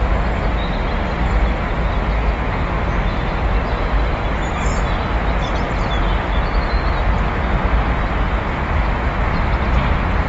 Ascolto il tuo cuore, città. I listen to your heart, city. Chapter X - Valentino Park at sunset soundwalk and soundscape in the time of COVID19: soundwalk & soundscape
Monday March 16th 2020. San Salvario district Turin, to Valentino park and back, six days after emergency disposition due to the epidemic of COVID19.
Start at 6:17 p.m. end at 7:20 p.m. duration of recording 1h'03’00”
Walking to a bench on riverside where I stayed for about 10’, from 6:35 to 6:45 waiting for sunset at 6:39.
The entire path is associated with a synchronized GPS track recorded in the (kmz, kml, gpx) files downloadable here: